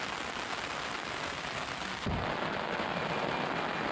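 Steady rain hiss, falling on an umbrella overhead. A single thump comes a little past halfway as the Tata Tiago's driver door is unlatched and opened.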